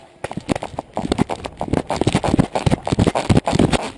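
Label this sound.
footsteps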